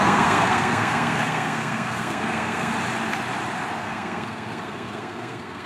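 Rescue truck driving past and away, its engine and tyre noise fading steadily.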